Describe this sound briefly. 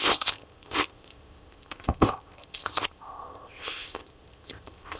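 Close-miked eating sounds of a person biting and chewing raw oyster topped with salmon roe: a run of sharp wet clicks and pops between chews.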